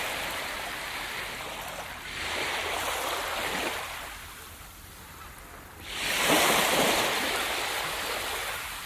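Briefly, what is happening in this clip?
Surf on a beach.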